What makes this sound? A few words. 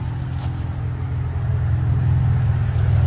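motor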